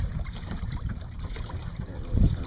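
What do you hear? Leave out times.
Wind buffeting the microphone, a gusty low noise, with water splashing along the hull of a small sailboat under way.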